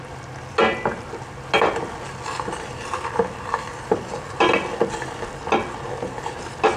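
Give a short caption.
Jaggery syrup bubbling in a stainless-steel saucepan with a steady hiss, while a wooden spatula stirs it and knocks against the pan a dozen or so times at irregular intervals. The syrup is still watery, not yet at string consistency.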